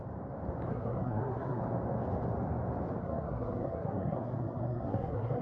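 Steady outdoor background noise, an even low rush with no distinct events, growing a little louder about half a second in.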